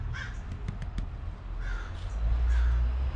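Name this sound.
animal call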